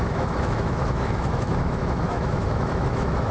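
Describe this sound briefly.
Routemaster double-decker bus cruising, heard from the front of the upper deck: a steady engine drone and road rumble with no change in pace.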